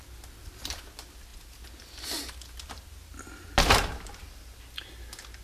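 RC rock crawler truck chassis set down on a tabletop: one loud thunk about four seconds in, with a few lighter handling clicks and knocks before it.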